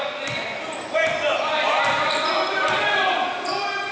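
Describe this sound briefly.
Basketball game in an echoing gym: the ball bouncing on the hardwood floor over a steady mix of people shouting and calling out.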